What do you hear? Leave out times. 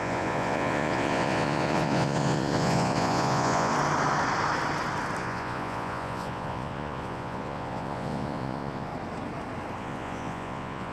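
Road traffic noise: vehicles passing one after another in swells.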